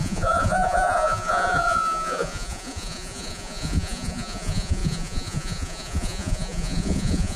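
A rooster crowing once, one long call of about two seconds that ends in a falling note.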